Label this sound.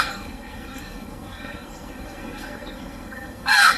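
bird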